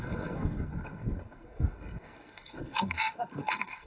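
Wind and water noise on a small boat drifting at sea, easing after about two seconds, then a few sharp clicks and knocks about three seconds in.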